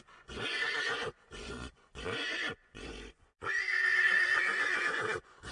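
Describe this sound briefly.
Loud, pitched animal calls.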